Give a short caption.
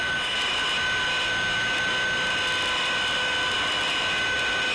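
Align T-Rex 600 CF radio-controlled helicopter in flight, heard from a camera mounted on board: a loud, steady whine of its drivetrain and rotor over rushing air, its pitch holding almost constant with only slight shifts.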